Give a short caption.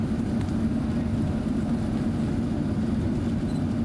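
Steady cabin noise inside an Airbus A380-800 descending on approach: an even rush of airflow and engines, with a steady low hum running under it.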